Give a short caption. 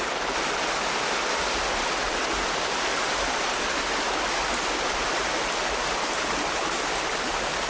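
Shallow, rocky mountain creek flowing and babbling over stones: a steady, even rush of water.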